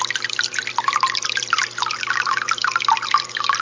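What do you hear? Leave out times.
Water trickling and splashing in a JBJ 45-gallon rimless reef aquarium's circulation, a busy run of small splashes over a steady low hum from its pump.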